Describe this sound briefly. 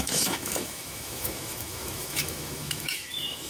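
Handling a Silky BigBoy folding saw and its strapping: a few sharp clicks and knocks.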